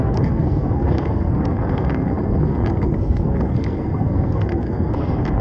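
Wind rushing over the microphone of a camera on a moving bicycle, with a steady rumble of rolling over the pavement and scattered light clicks and rattles.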